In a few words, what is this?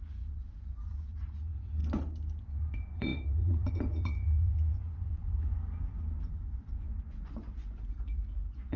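air blow gun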